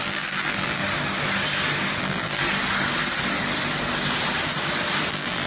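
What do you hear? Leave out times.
Steady machinery din of an automatic aluminium powder-coating line, with a low motor hum and a couple of sharp clicks.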